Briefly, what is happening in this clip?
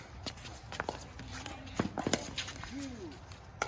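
Pickleball rally: paddles striking a hard plastic pickleball, a quick run of sharp pops at irregular intervals.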